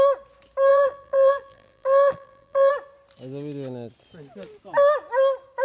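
Hunting dogs yelping: a run of high, even, pitched yelps about two a second, with a pause in the middle for a lower, longer call that falls in pitch.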